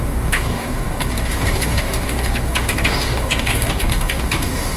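Computer keyboard typing: a single keystroke, then a quick run of keystrokes from about a second in to about four and a half seconds as a terminal command is typed.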